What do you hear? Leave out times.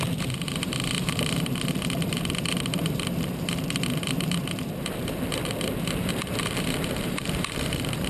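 Steady rush of wind over a bike-mounted camera's microphone, with tyre and road noise from a road bike riding at speed on wet tarmac.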